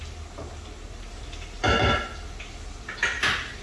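A metal cooking utensil clinking against cookware: one loud ringing clink a little past one and a half seconds in, then two lighter clinks about a second later.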